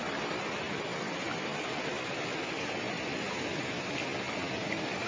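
Steady rush of flowing river water and a waterfall, an even, unbroken noise.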